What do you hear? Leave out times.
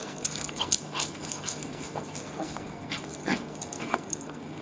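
Red poodle making sounds at play, mixed with many short, sharp clicks and scuffs.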